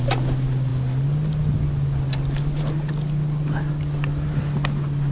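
A motor hums steadily, stepping up slightly in pitch about half a second in, with a few light clicks over it.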